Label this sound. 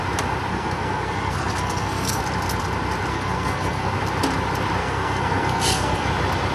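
truck engine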